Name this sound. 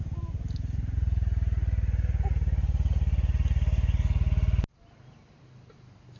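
engine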